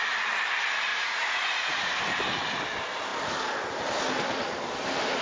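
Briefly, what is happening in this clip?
Electric trains passing close by at speed: continuous wheel and rail noise with a high steady whine at times, and two long stretches of rapid clickety-clack as the wheels run over rail joints.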